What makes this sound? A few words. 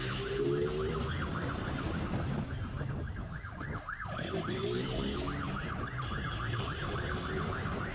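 siren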